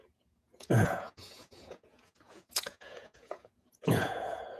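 Two short throaty vocal bursts from a person, one about a second in and a longer one about four seconds in, with faint soft sounds between.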